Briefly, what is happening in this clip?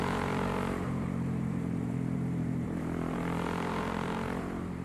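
Honda CRF250M's single-cylinder four-stroke engine through a Yoshimura road-legal exhaust, pulling through the gears: the pitch climbs between short breaks at each shift. Later the revs run steadier.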